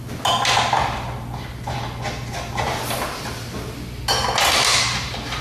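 Clatter and scraping of a plastic radar bracket and small bolts being fitted by hand to a car's front end, in a few short bursts, the loudest about four seconds in.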